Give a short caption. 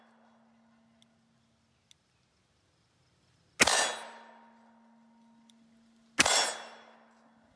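Three .357 Magnum shots from a Smith & Wesson Model 19 Carry Comp revolver with a ported barrel.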